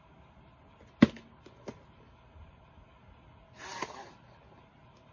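A VHS cassette in its cardboard sleeve being handled: a sharp knock about a second in, a lighter click, then about half a second of scraping as the plastic cassette slides out of the cardboard sleeve.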